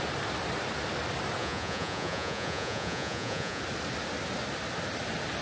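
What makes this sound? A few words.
creek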